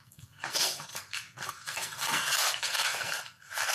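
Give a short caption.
Small cardboard raisin box being opened and handled.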